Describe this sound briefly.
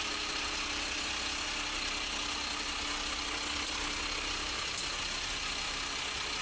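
Freshly overhauled diesel engine of an Eicher Pro 6025T tipper truck running steadily at idle after its rebuild, with a constant level and no revving.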